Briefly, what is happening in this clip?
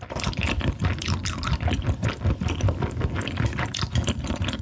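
Close-miked chewing of raw Chinese herring sashimi: a dense, continuous run of rapid mouth clicks and smacks.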